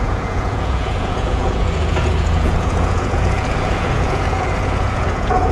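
Heavy diesel construction machinery running with a steady low rumble: a rotary piling rig boring a pile hole.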